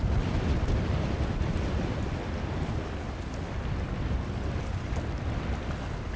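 Wind buffeting the microphone in a low, uneven rumble, over a steady wash of choppy water.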